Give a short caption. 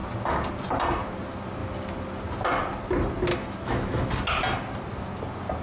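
Front steering spindle of a 1989 Chevrolet S10 being worked loose by hand from the suspension's control arms, giving a string of irregular metal clanks and knocks.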